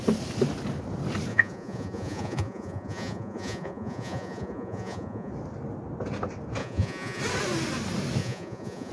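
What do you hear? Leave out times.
Scattered clicks and knocks of hand work in a car's engine bay.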